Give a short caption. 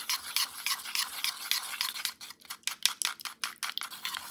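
Homemade face cream being whisked by hand in a bowl.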